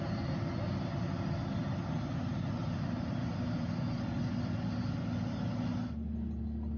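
Diesel engine of a Doosan crawler excavator running steadily. About five and a half seconds in, the sound cuts abruptly to a different, duller steady low hum.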